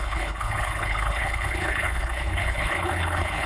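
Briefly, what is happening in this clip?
31 hp Mud Buddy Hyperdrive surface-drive mud motor running steadily at cruising speed, pushing a jon boat along under way.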